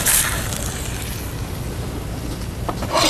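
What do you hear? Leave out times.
Food sizzling faintly in a stainless skillet, with about half a dozen short scrapes and taps of a spatula against the pan as the pieces are turned.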